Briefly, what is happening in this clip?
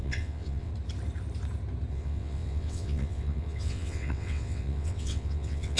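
Metal spoon and fingers clinking and scraping on ceramic dinner plates while eating, in scattered sharp clinks, over a steady low hum.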